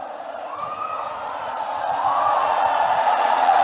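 Large crowd cheering and shouting, swelling steadily louder.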